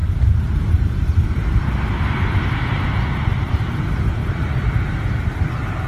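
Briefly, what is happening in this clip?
Jet airliner's engines at takeoff power, a low rumble that fades steadily as the plane climbs away.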